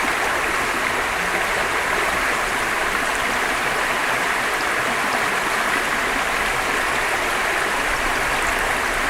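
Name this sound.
stream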